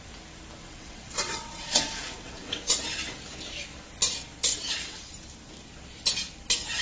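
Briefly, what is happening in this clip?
Tempeh pieces sizzling in hot oil in a stainless steel wok, with a slotted metal spatula scraping and clinking against the pan many times.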